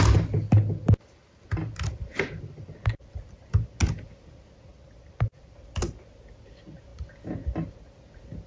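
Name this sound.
laptop keyboard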